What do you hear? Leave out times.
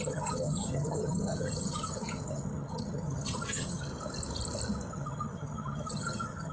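Steady low rumble of a vehicle driving along a paved road.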